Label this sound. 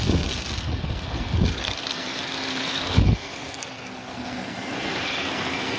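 vacuum cleaner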